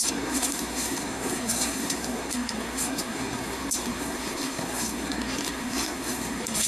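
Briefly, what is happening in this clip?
Hard plastic parts of a transformable action figure clicking and snapping irregularly as they are folded and tabbed together by hand, over a steady low hum.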